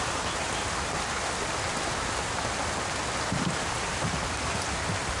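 Steady rain falling on grass and leaves, an even hiss with faint scattered drop ticks, and a couple of brief low sounds just before the middle.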